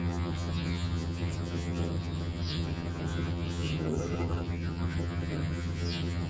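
Guinea pigs munching fresh green grass: faint soft crunching and tearing, with a few faint short high chirps now and then.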